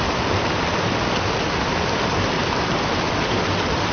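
Steady rushing of white water from a small cascade pouring into a rocky plunge pool, an even hiss-and-roar with no breaks.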